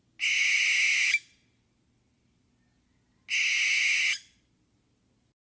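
Two screeches of a barn owl from a reference recording, each about a second long and about three seconds apart.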